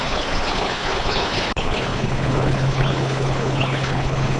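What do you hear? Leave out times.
Woodland outdoor ambience.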